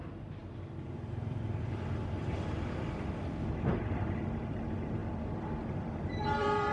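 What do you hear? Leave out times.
Passenger train's coaches rolling past over the rails with a steady low rumble.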